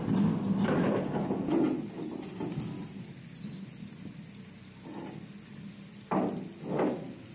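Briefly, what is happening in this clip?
A steel pry bar striking and levering against concrete hume pipes on a truck bed.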